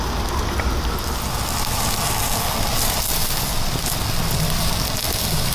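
Garlic and chili sauce sizzling and bubbling in an abalone shell set over an open wood fire, with sharp crackling pops from the fire.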